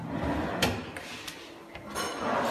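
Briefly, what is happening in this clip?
Modular kitchen cabinet drawers being slid open and pushed shut: a run of sliding rattles, each with a knock.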